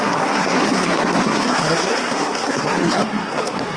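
Water rushing and splashing around a sea kayak's hull as it moves down a fast-flowing flooded creek, with light splashes from paddle strokes.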